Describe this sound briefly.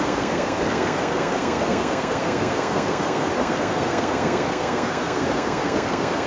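Shallow rocky stream rushing steadily over stones and small rapids.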